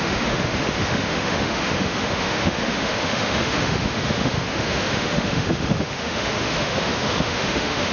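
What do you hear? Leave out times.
Large waterfall rushing steadily, with wind buffeting the microphone.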